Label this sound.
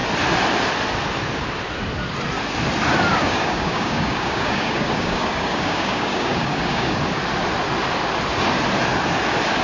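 surf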